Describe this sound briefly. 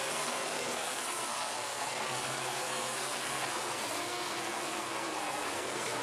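A pack of Thunder Stock race cars running hard together on a dirt oval, their many engines blending into one steady, dense wash of engine noise.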